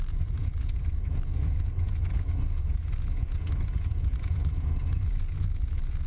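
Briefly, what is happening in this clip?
Mazda Miata's four-cylinder engine and road noise while driving, dominated by a heavy low rumble.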